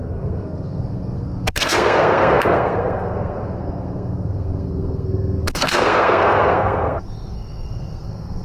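Two 12-gauge shotgun shots about four seconds apart from a Browning Maxus II semi-automatic firing 2¾-inch steel #3 loads. Each is a sharp crack followed by a long rolling echo, and the second echo cuts off abruptly.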